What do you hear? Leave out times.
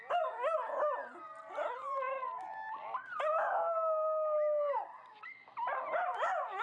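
Miniature schnauzer howling.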